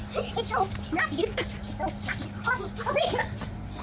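Short bursts of voice, unclear speech or calls, coming in clusters, over a steady low hum.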